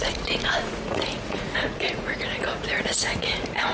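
A woman whispering close to the microphone, in short breathy phrases.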